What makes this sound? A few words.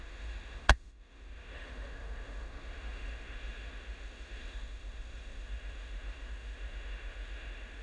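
wind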